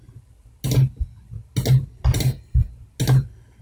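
Computer mouse clicks and a Ctrl key pressed, about five short clicks, some in quick pairs, spread over a few seconds.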